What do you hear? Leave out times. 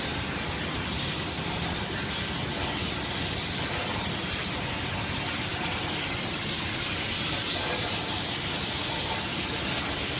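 Steady machine noise of an automatic dough sheeting and make-up line running: motors, rollers and conveyor belts, with a strong even hiss and no pauses.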